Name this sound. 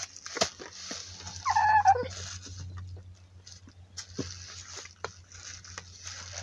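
chewing, dog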